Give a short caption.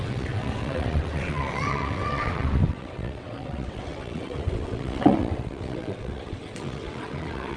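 Restaurant interior ambience.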